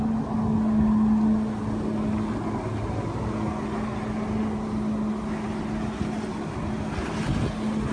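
Jet ski engine running at steady high revs to drive a flyboard, a constant drone over the rush of water jets and spray.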